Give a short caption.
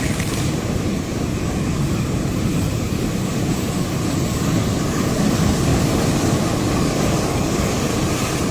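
Sea waves hitting the shore: a continuous low rush of surf.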